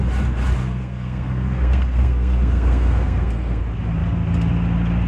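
Car engine and road noise heard from inside the cabin while driving, a steady low hum whose note shifts slightly about four seconds in.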